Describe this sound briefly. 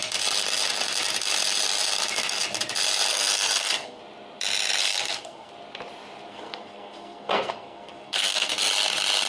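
MIG welder welding a new steel outer wheel-arch repair panel into the car body, in four runs.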